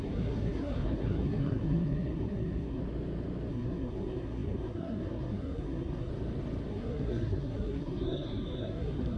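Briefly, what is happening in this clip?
Motorcycle riding along at a steady pace: a steady low rumble of engine and wind noise.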